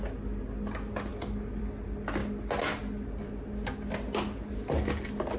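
A few sharp clicks and light knocks, the loudest a close pair about two and a half seconds in and two more near the end, over a steady electrical hum.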